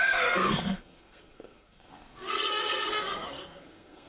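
A horse neighing twice: a loud whinny in the first second, then a second, quieter and longer whinny from about two and a half seconds in.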